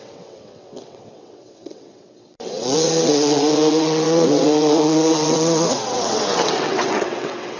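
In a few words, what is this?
dirt bike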